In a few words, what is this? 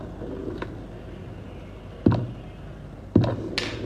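boiling water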